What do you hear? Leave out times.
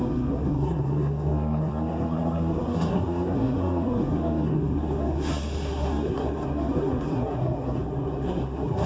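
Interior sound of a 2008 NABI 45C transit bus's Cummins Westport ISL G natural-gas inline-six and Allison automatic transmission pulling away.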